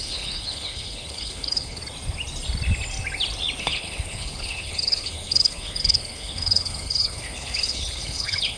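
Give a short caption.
Outdoor nature ambience: several small birds chirping and trilling throughout.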